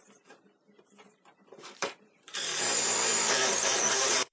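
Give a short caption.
Cordless drill boring holes in a wooden board.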